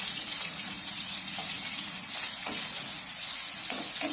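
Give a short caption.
Sliced onions, green chillies and mint sizzling in hot oil in a kadai: a steady frying hiss with scattered light clicks.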